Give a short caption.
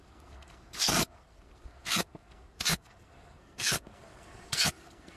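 Cordless drill driving screws into a 3/4-inch plywood subfloor.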